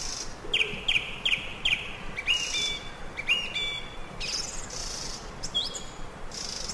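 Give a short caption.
Mixed wild birdsong: many birds give short high chirps and quick trills throughout.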